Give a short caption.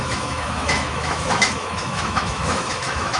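Fabric rustling as hands handle and shift a dress and its sleeve, in soft irregular rustles over a steady background hum.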